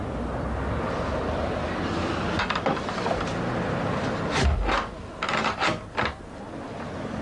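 A handful of sharp knocks and clunks, about six, with the loudest a thump about halfway through. A steady background hiss runs under the first half and then drops away.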